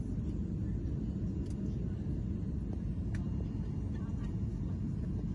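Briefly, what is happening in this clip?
Steady low rumble inside the cabin of a Boeing 737-800 in flight, heard from a window seat. It is the sound of the CFM56-7B engines and the airflow over the fuselage, even throughout.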